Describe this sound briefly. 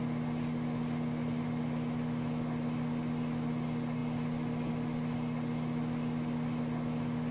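Microwave oven running: a steady hum that does not change.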